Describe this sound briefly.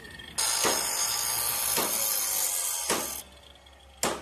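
Power tool grinding on metal in two loud bursts.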